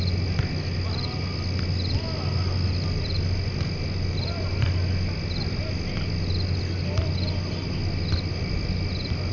Soundscapes > Urban
An Outdoor Evening College Soccer Practice. Background ambiance. High school. College. Night practice. Sports. A couple makes out near the soccer practice. Someone spies on a player. A drug deal under the bleachers. Anything you want! You're welcome! :) Recorded on Zoom H6 and Rode Audio Technica Shotgun Mic.